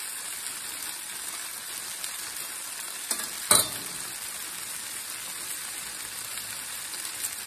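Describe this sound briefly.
Vegetable fajitas sizzling steadily in a frying pan, an even hiss.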